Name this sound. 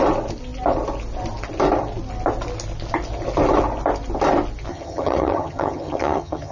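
stirring spatula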